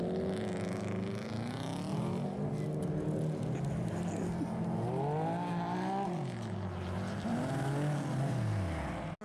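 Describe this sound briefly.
Subaru Impreza rally car's engine revving up and down as it slides through a corner.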